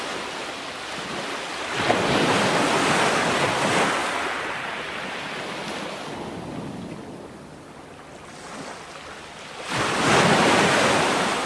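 Ocean surf washing over a rocky shore: two waves surge in, one about one and a half seconds in and another about nine and a half seconds in, each swelling and then slowly draining away.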